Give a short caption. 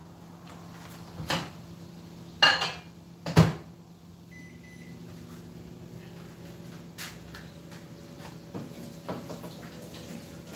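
A microwave oven heating a cup of coffee.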